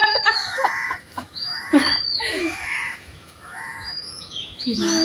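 Chickens clucking, with a short high bird call repeating several times.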